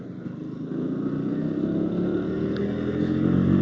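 Motorcycle engine, heard from the rider's seat, accelerating: after a brief dip at the start, its pitch and level rise steadily.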